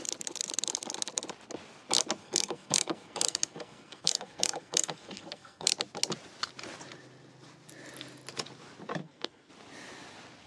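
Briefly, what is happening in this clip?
Hand screwdriver driving a small screw into a plastic curtain popper stud.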